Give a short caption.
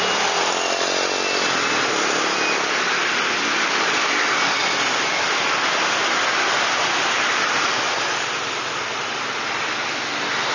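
Turbine whine and hiss from a parked C-130 Hercules with its propellers stopped.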